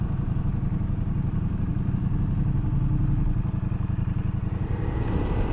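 Ducati Multistrada V4S's V4 engine running steadily as the motorcycle rides along, a continuous low pulsing drone.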